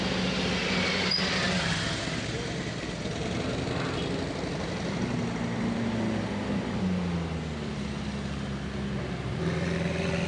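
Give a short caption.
Car engines running and revving, their pitch rising and falling, with several engines overlapping.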